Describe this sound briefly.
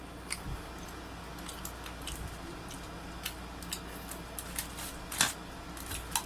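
Scattered small crackles and clicks from hands pulling a whole rotisserie chicken apart on crinkling aluminium foil, over a faint steady low hum.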